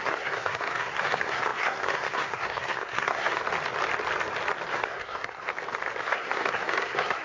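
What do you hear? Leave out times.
A large crowd applauding at length in a standing ovation.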